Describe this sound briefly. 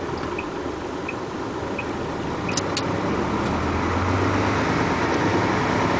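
Car engine and road noise heard inside the cabin, growing steadily louder as the car gathers speed.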